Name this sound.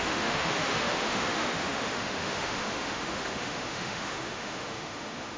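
water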